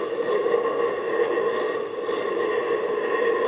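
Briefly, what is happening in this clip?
Victor oxy-fuel torch burning with a light flame: a steady, even hiss with a low hum in it, as it heats a seized rear drum-brake star adjuster to free it.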